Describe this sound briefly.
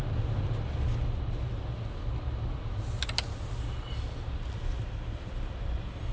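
Low, steady road and engine rumble heard inside a moving vehicle's cabin.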